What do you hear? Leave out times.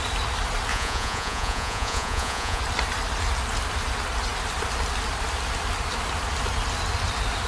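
Steady heavy rain, a dense even hiss over a deep low rumble.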